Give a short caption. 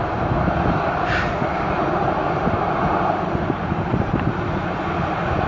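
Airbus A319 airliner taxiing, its jet engines at low power giving a steady, uneven rumble.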